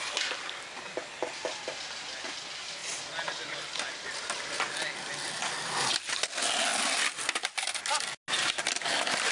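Skateboard wheels rolling on concrete and metal trucks grinding along an unwaxed concrete ledge, a rough scraping grind. Sharp board clacks from pops and landings come near the end.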